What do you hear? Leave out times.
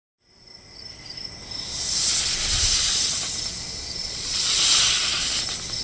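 A snake hissing in about three long swells over a steady high chirring of insects.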